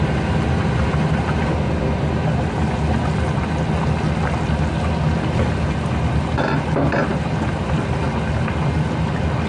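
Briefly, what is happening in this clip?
Food cooking on the stove: a steady bubbling, sizzling hiss.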